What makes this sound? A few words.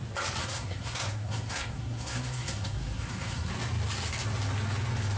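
engine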